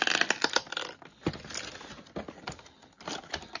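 Cardboard packaging being handled as a box insert flap is opened: a quick run of clicks in the first second, then scattered light taps and a knock.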